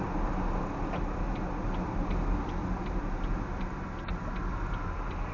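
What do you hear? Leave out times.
Car cabin road and engine noise picked up by a dashcam, a steady low rumble.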